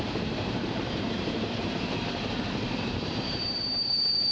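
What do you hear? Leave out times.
Freight train rolling along, heard from aboard one of its cars: a steady rumble of wheels and cars on the rails.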